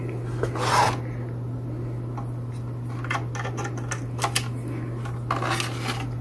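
Handling noise as a plastic DVI-to-VGA adapter is fitted onto the DVI port of a graphics card's metal bracket. A rubbing scrape comes about half a second in, a run of small clicks and knocks follows in the middle, and there is another rub near the end.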